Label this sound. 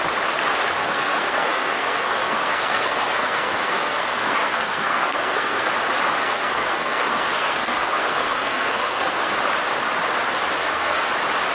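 stream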